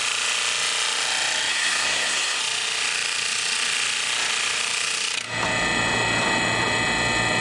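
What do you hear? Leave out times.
Kalamazoo DS10 10-inch disc sander grinding a rusty steel bar held against its abrasive disc.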